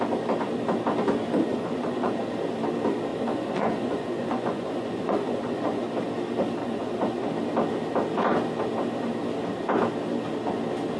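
Light-fixture mounting plate being fitted against the wall by hand: a run of small clicks and taps, then three sharper knocks, the loudest about eight seconds in, over a steady hum.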